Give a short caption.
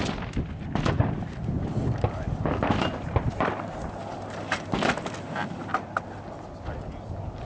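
Gunshots from a shooter firing at distant targets.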